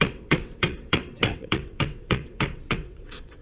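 A leather mallet tapping lightly and steadily on a crank arm puller tool, about three taps a second, to work a crank arm stuck by friction off the bottom bracket spindle. The taps stop a little before the end.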